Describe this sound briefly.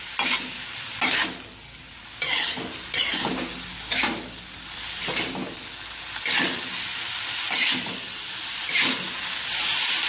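Cassava leaves being stir-fried in a wok.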